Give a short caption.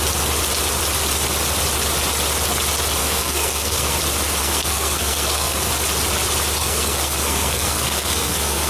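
Steady, soft rain, with faint scattered drop ticks over a low steady rumble.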